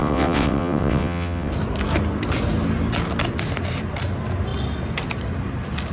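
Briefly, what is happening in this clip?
Plastic-and-foil snack pouch crinkling and clicking as it is handled.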